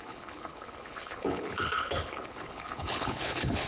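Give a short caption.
Wine-and-butter sauce simmering gently in a skillet.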